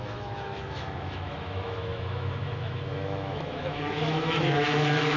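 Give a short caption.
MotoGP racing motorcycles' four-stroke 1000 cc engines at racing revs, accelerating past.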